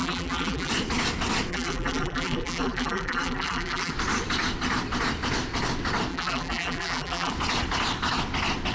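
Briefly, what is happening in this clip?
Coffee Pot steam railcar (Steam Motor Coach No.1) working uphill under steam, its exhaust beating in a fast, even rhythm.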